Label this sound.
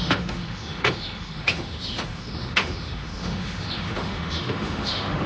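footsteps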